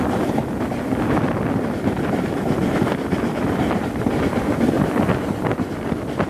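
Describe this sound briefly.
Steam-hauled passenger train running along the line, heard from an open carriage window: steady rumble of the coaches' wheels on the rails with small rattling clicks, and wind buffeting the microphone.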